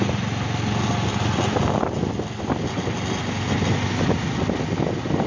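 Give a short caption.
Motorcycle engine running steadily under way, with wind rushing over the microphone.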